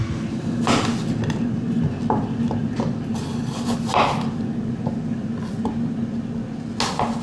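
Chef's knife slicing an apple on a plastic chopping board: a handful of separate knocks as the blade cuts through and meets the board, the loudest a little past halfway and two in quick succession near the end. A faint steady hum runs underneath.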